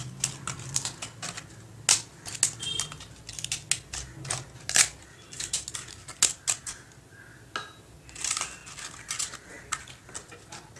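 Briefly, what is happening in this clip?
Crisp fried appalams (papads) being broken up by hand: a long, irregular run of sharp crackling snaps.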